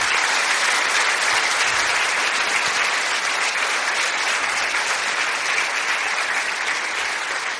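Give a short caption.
Audience applauding.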